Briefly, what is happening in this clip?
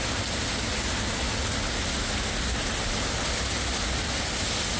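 Heavy rain pouring steadily onto a gravel driveway and street, an even hiss of rainfall.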